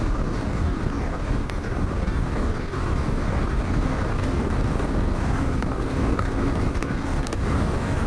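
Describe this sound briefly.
Royal Enfield Continental GT 650 parallel-twin engine held wide open in sixth gear at high speed, mixed with heavy wind rush on the microphone. The engine note is a steady drone that climbs slowly in pitch as the bike keeps gaining speed.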